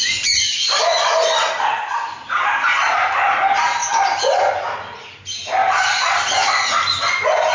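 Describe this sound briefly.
Labrador puppies play-fighting, with a near-continuous run of high-pitched squeals and yips and short cries that fall in pitch.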